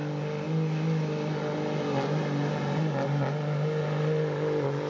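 Diesel pulling truck's engine running loud at steady high revs, holding nearly level pitch.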